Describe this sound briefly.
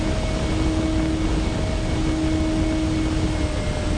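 Twin electric motors and propellers of a MyTwinDream FPV plane running steadily in flight, heard from the onboard camera with heavy wind rush on the microphone.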